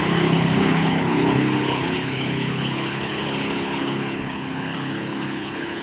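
An engine running with a steady low hum, a little louder in the first couple of seconds.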